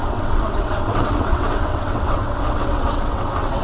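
Irisbus Citelis 12 city bus's rear-mounted engine idling while the bus stands still, a steady low hum.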